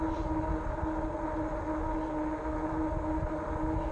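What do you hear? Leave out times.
RadRover fat-tire e-bike cruising on pavement at a steady speed: a steady whine at one pitch with overtones, over a low rumble of wind on the microphone.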